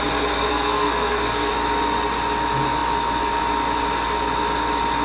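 Wet ring dental vacuum pump running steadily with a constant whine over its running noise. Its inlet is blocked off so no air flows through it, and it is pulling only about 14 inHg, a sign of a weak pump that is overheating.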